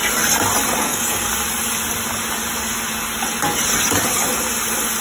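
Shakarpara dough squares deep-frying in hot oil: a steady sizzle, with a few light clicks of a slotted spoon against the pan as they are stirred.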